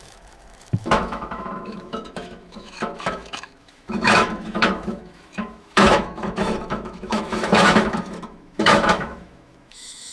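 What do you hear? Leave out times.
Items being handled in a portable compressor car fridge.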